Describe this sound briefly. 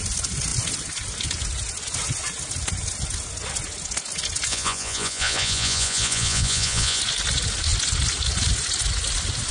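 Meat sizzling on a hot stone slab over a wood fire.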